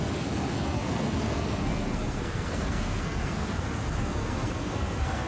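Strong wind buffeting the microphone: a steady rushing noise, heaviest in the low end.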